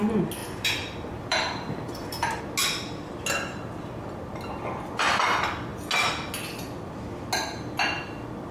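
Serving utensils clinking and tapping against ceramic plates and a bowl while food is arranged on a plate: about a dozen separate clinks, the loudest around five to six seconds in.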